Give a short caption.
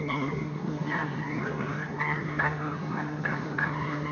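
Wild turkeys calling.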